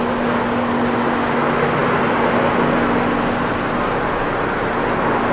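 Rotary carpet-cleaning floor machine running steadily as it is worked over level-loop carpet: a constant motor hum under an even rushing scrub. This is the machine-agitation stage of a low-moisture clean, before extraction.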